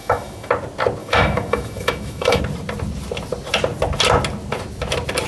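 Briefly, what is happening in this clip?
Irregular metallic clicks, taps and clinks of a screwdriver working on the screws and fittings of a gas furnace's draft inducer blower as it is taken apart.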